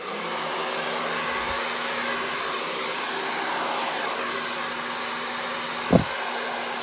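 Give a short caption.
Hair dryer blowing acrylic paint across a canvas, started on its low setting and running steadily.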